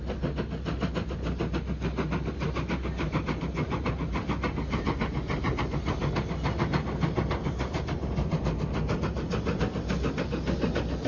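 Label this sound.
steam train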